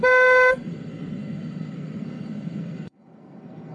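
Car horn honking twice: a very short toot, then a longer toot of about half a second. Faint steady background noise follows and cuts off abruptly about three seconds in.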